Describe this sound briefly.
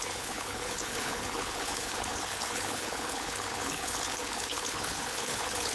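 Flour-coated chicken pieces frying in medium-hot oil in a pan, the first of two fryings: a dense sizzle of fine crackles and pops that grows steadily louder as more pieces go in.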